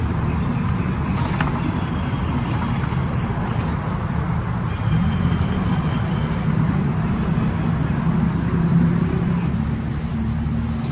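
A steady low rumble with a faint engine-like hum. A thin click sounds about one and a half seconds in, and a couple of brief ticks come near the end.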